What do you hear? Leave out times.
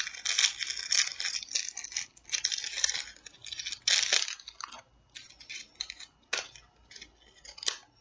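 A small clear plastic wrapper crinkling and tearing as it is pulled open by hand.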